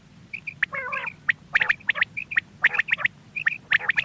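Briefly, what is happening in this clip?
Common quail calling over and over: short, sharp high notes in quick little groups.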